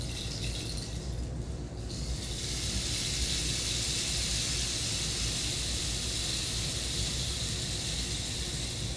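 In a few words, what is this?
water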